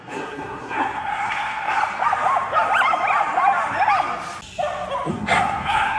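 A dog whining and yipping in a quick run of short, high cries that rise and fall in pitch.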